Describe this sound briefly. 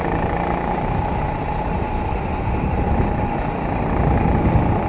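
Go-kart running at racing speed, heard on board: the motor's tone rises and falls through the corners over a steady rush of wind and track noise.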